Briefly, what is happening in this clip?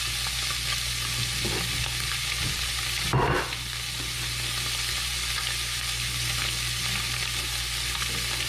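Seasoned fish fillets searing in hot oil in a cast iron skillet, a steady sizzle with a low hum underneath.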